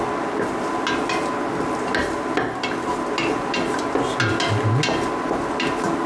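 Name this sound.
stirring spoon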